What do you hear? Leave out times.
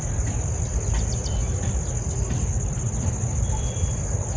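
Crickets or similar insects chirring: one unbroken high-pitched trill, with a low steady rumble underneath.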